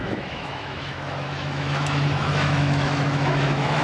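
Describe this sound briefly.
Diesel engines of circuit racing trucks running past, their pitch rising and falling as they accelerate and lift.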